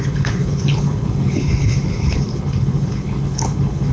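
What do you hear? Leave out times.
A person chewing a mouthful of a rice-and-chicken microwave bowl, with a few faint clicks over a steady low hum.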